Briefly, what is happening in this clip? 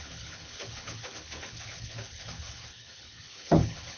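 A sponge scrubbing a soaped rabbit-cage tray, with water running from a bath tap.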